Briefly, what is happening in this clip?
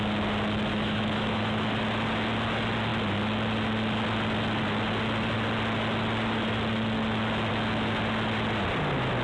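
Brushless outrunner motor and propeller of a small RC glider heard from an on-board camera under loud wind rush over the microphone.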